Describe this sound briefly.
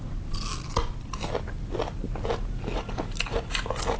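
Close-miked biting and chewing of crunchy unripe green mango dipped in chili salt: a dense, steady run of crisp crunches and chews.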